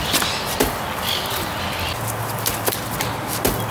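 A palm flip off a cinder-block wall: a handful of sharp taps and thumps from hands slapping the wall, the push-off and feet landing and stepping on grass, the loudest about a second in.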